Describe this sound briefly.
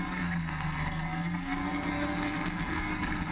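Sand rail engine running hard across the dunes, its pitch dropping and climbing again several times as the throttle is eased and reapplied.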